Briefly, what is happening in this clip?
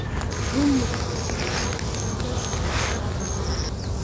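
Honeybees flying around a hive.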